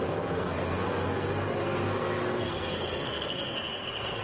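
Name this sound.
truck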